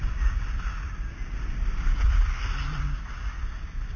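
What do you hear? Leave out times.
Skis hissing and scraping over snow on a downhill run, with wind rumbling on the microphone; the rush rises and falls several times.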